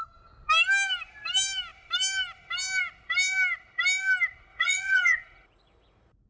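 Indian peafowl (peacock) calling: one long call, then a quick run of about seven shorter calls, each rising and falling in pitch.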